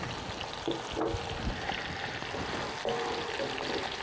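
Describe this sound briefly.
Pork belly, red pepper and freshly added chopped garlic frying in olive oil in a deep black pan, with a steady sizzle. A wooden spoon stirs and now and then clicks against the pan. The garlic is being gently fried as the flavour base for migas.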